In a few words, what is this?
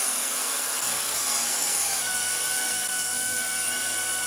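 drill press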